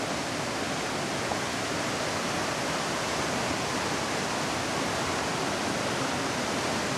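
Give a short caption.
Siklawa, the tall Tatra waterfall of almost 70 metres, pouring down its rock face: a steady, even rush of falling water.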